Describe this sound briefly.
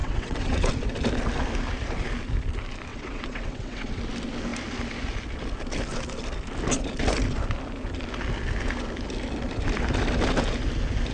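Specialized Stumpjumper mountain bike ridden along a dirt trail: a continuous rumble of tyres and wind noise, broken by sharp knocks and rattles from bumps.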